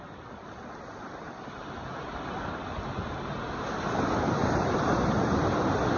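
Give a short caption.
Surf washing onto a sandy beach.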